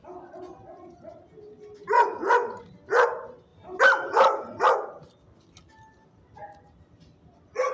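Dog barking: six sharp barks in two quick runs of three, then one more near the end.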